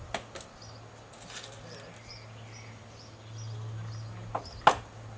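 A few sharp clicks from handling the Diana Model 1 air rifle between shots, the loudest near the end, with a small bird chirping over and over and a steady low hum behind.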